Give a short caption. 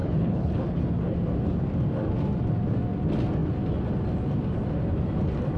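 Bus engine and road noise heard from inside the cabin of a moving city bus: a loud, steady low drone with a faint hum.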